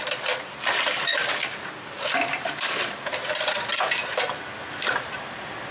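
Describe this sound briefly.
Rusty scrap metal clinking and clattering as pieces in a pile are shifted and picked through.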